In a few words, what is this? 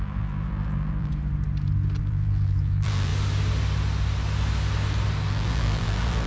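water spray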